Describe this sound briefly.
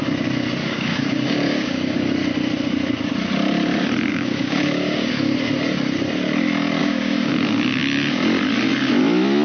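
Yamaha 450 four-stroke single-cylinder dirt bike engine running at a steady trail-riding throttle, heard on board.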